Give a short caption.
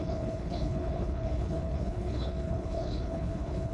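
Cab noise of a freight train locomotive running at speed on the main line: a steady low rumble with a constant mid-pitched hum. A few short high chirps and a couple of light clicks cut in over it.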